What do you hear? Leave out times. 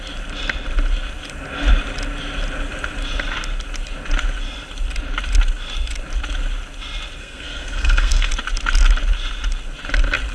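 Transition Patrol full-suspension mountain bike descending a rough dirt trail at speed, heard from an on-board camera: a steady, uneven low rumble and tyre noise on dirt, broken by frequent clicks and rattles as the bike goes over bumps.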